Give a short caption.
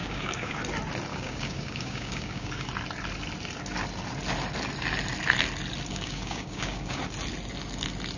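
Water from a garden hose spraying onto potted plants and soil, a steady hiss and splash.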